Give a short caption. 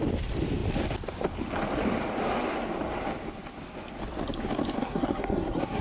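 Wind buffeting the microphone over a continuous scraping hiss of sliding on packed snow.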